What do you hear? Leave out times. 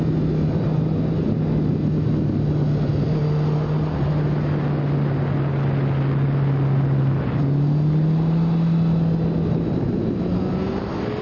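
Sport motorcycle engine running at road speed through bends.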